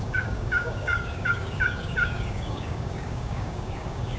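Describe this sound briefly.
Turkey yelping.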